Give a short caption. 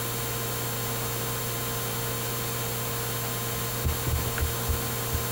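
Steady electrical mains hum on the recording.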